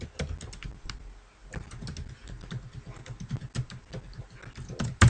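Computer keyboard typing: a run of quick, irregular keystrokes, with a louder click about five seconds in.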